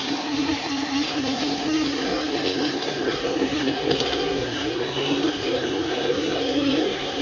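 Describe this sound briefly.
N-scale model diesel locomotive running along the track with its train. Its motor and gears make a faint steady whir, with light scattered clicks from the wheels on the rails.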